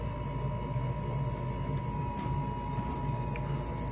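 Light rustling of a cat wand toy brushing over carpeted stairs, coming and going, over a steady hum with a faint high tone.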